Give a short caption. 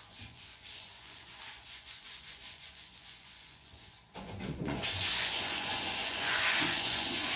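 Gloved hands rubbing and scrubbing a wet saluki's coat, a steady fast rubbing with two brief thumps.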